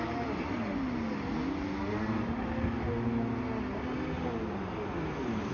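Stand-up jet ski engine revving up and down as it carves turns, its pitch falling and rising several times over a steady rushing noise.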